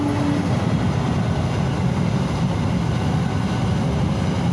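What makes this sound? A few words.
freight train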